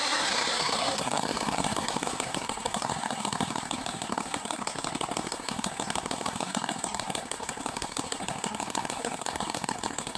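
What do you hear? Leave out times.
Jerry Howell V-twin model petrol engine turned over by its electric starter in two short bursts.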